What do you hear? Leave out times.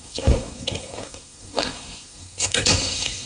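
Close-miked eating of egusi soup with fufu: chewing with irregular sharp mouth clicks and smacks.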